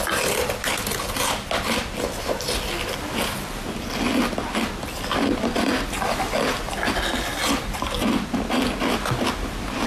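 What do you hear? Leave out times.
Carbonated ice being bitten and chewed, the porous frozen ice crunching and crackling between the teeth in many irregular bites.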